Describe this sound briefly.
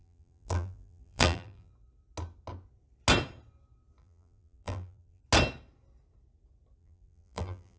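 Hammer blows on a steel punch driving at a seized bolt on a railcar brake part.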